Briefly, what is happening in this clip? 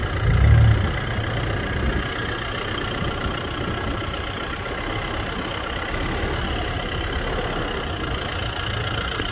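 Four-wheel-drive vehicle driving on soft desert sand: steady engine and tyre rumble.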